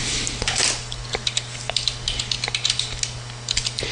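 Typing on a computer keyboard: a quick run of faint, irregular key clicks.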